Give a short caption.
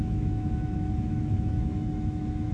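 Jet airliner engines at takeoff thrust: a steady, loud low rumble with a constant humming tone running through it.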